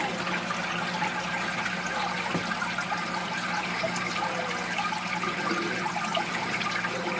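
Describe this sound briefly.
Running aquarium filter: water trickling and bubbling steadily, with a steady low hum underneath.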